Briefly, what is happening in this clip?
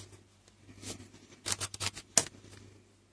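Baking paper lining a pie dish rustling and crinkling as fingers press pie dough into the dish and against its paper edges.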